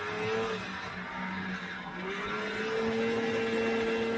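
Vintage two-stroke snowmobile engine under throttle. The revs climb, ease off about a second in, then climb again and hold high and steady.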